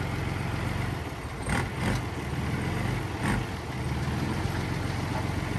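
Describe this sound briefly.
Diesel dump trucks running while their raised beds tip soil and rocks, with stones knocking and clattering as the load slides off.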